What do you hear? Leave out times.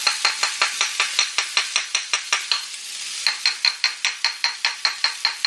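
Broccoli sizzling as it sautés in a frying pan, a steady frying hiss.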